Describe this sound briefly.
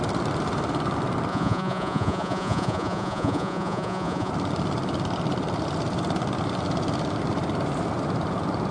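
Engines of outrigger fishing boats running steadily under way, a continuous low drone without breaks.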